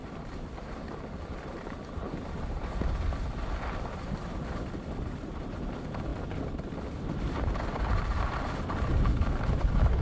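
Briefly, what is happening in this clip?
Wind rushing over the microphone of a skier's point-of-view camera during a fast run down a groomed slope, with the skis scraping over the packed snow.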